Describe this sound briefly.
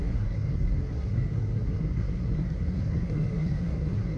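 Cessna 206's single piston engine and propeller running steadily on a landing approach, heard from inside the cockpit: a loud, even drone with a thin high whine above it.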